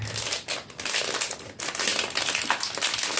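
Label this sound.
wrapper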